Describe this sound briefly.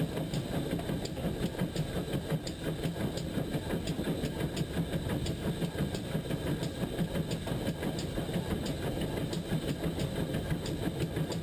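Pannier tank steam locomotive running steadily along the line, picked up from a camera mounted on the front of the engine: a continuous rumbling running noise with a fast, even pulsing.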